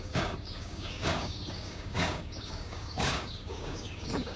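Holstein dairy cow lying down, breathing heavily with a noisy breath about once a second over a steady low rumble. The laboured breathing is a sign of hypocalcaemia (milk fever), which the vet says ends with the cow no longer able to breathe.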